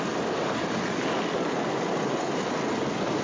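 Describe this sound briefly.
Steady engine and road noise of a motorcycle cruising slowly through city traffic, with wind rushing over the microphone of a rider's camera.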